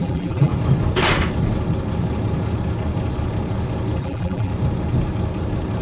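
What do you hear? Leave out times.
JR Hokkaido KiHa 40 series diesel railcar standing with its diesel engine idling steadily. A few brief sharp sounds break in.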